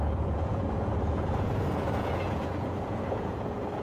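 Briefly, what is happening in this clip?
Passenger train running along the track: the steady running noise of the moving carriages.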